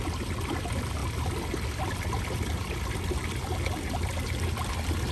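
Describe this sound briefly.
Water from a small garden rock fountain trickling and splashing steadily over the stones.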